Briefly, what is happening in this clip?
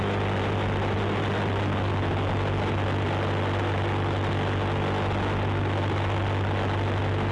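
Outboard motor running at speed under a rush of water spray, loud and steady.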